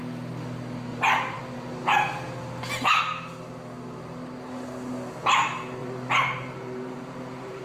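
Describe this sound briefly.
Pomeranian puppy barking, about eight short sharp barks at uneven intervals, in reaction to a lawn mower. Under the barks the lawn mower's engine runs with a steady hum.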